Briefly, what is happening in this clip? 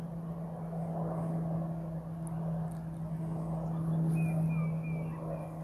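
Distant aircraft flying overhead.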